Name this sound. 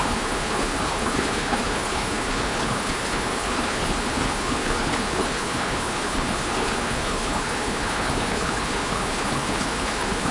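rain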